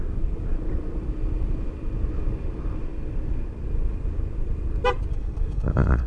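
Steady engine and road rumble from a Yamaha XMAX 250 scooter on the move, with a short horn toot about four and a half seconds in and another about a second and a half later.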